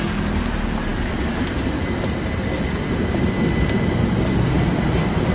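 Road traffic on a city street: a motor vehicle's steady engine and tyre rumble, growing slightly louder over the few seconds.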